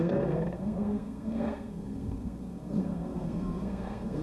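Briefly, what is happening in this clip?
Small 60cc two-stroke motocross bike engines revving up and down.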